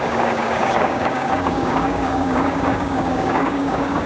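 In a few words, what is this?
RC boat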